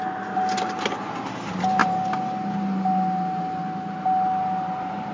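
Dashboard warning chime of a 2018 Chevrolet Colorado ZR2 repeating about once every 1.2 seconds over the steady idle of its V6 engine. A few sharp clicks sound in the first two seconds.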